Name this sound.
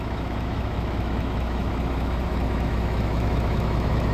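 truck engine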